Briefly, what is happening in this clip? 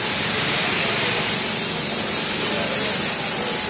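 A high-pressure jet hissing steadily and loudly.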